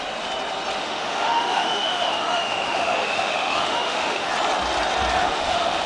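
Stadium crowd noise with scattered clapping, growing a little louder about a second in. A long, high whistle sounds over the crowd through the middle of it.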